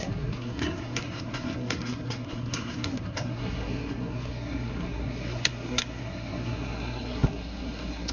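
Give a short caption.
A plastic water bottle being filled at a drink-fountain dispenser.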